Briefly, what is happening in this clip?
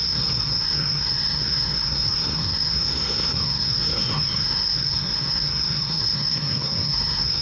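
Night-singing insects chirring in one steady, unbroken high-pitched trill, with a few light taps and a brief rustle over it.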